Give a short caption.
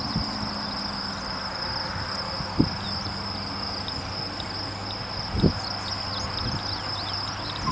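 Steady high-pitched chorus of insects.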